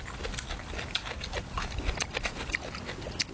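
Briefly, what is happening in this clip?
Close-miked chewing of soft stewed pork: wet smacking and mouth clicks as a man eats.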